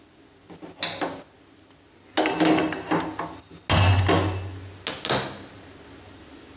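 Gas hob burner being lit with a handheld spark lighter: several sharp clicks, then the gas catching with a sudden low whoosh about four seconds in, followed by two more clicks.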